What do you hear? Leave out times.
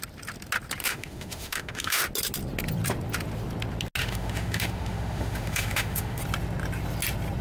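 Hand-tool work on a sheet-steel fluorescent light fixture: irregular clicks, snips, scrapes and metallic clinks as wires are cut and fittings pulled off.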